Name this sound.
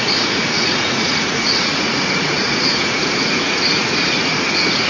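insects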